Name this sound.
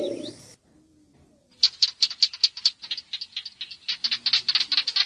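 gecko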